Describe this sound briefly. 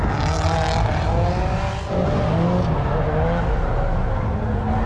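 Car engines revving, with tyre squeal wavering in pitch, over a steady low rumble.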